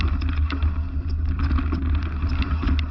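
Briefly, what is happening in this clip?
Cube Stereo Hybrid electric full-suspension mountain bike riding fast down a dirt singletrack, picked up by a camera fixed to the bike: a heavy steady rumble of tyres and frame vibration, broken by frequent sharp clicks and rattles as it runs over roots and stones.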